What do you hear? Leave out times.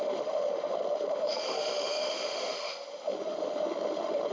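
Scuba diver breathing through a regulator underwater.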